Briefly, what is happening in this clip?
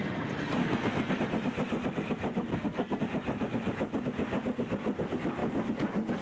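OO gauge model goods train of mineral wagons hauled by a Bachmann LMS Crab steam locomotive, running steadily past with a rapid, even clickety-clack rhythm.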